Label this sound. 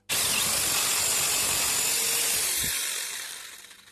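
jigsaw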